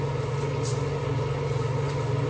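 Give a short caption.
A steady low mechanical hum, with a few faint light taps.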